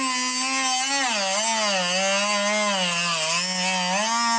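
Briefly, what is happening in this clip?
Corded Dremel rotary tool with a cut-off wheel grinding into a disc padlock.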